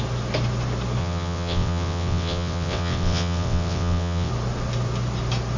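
Front-panel push buttons of a Tektronix MDO3104 oscilloscope being pressed: irregular clicks as a value is keyed in on the numeric keypad and a menu softkey is pressed, over a steady low hum.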